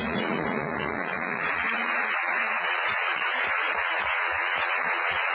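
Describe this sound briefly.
Large audience applauding in a big hall.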